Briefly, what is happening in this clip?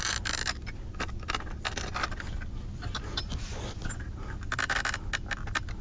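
Scalpel blade shearing through the fine metal pins of a surface-mount ASIC chip one after another.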